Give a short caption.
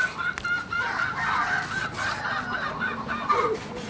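Chickens clucking and calling repeatedly, over the occasional sharp knock of a knife blade cutting raw beef on a chopping board.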